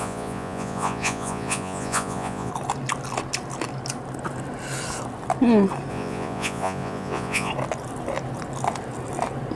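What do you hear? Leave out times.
Close-up eating sounds: a person biting and chewing tender boiled chicken off the bone, with many small wet clicks throughout.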